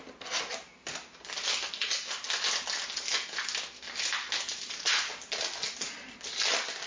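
Foil wrapper of a Yu-Gi-Oh! booster pack crinkling as it is handled and torn open, with irregular crackles throughout, and cards being handled.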